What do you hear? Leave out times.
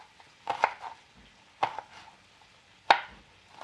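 Kitchen knife slicing an onion on a wooden cutting board.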